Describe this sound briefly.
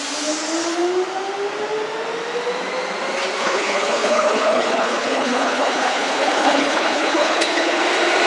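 A Hokuso 9000 series electric commuter train pulling away from the station. The whine of its traction motors rises steadily in pitch as it gathers speed, over the growing noise of wheels on rail.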